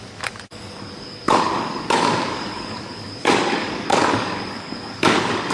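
Tennis rally in an indoor hall: sharp pops of the ball off racket strings and court, coming in pairs about two seconds apart, each echoing briefly in the hall.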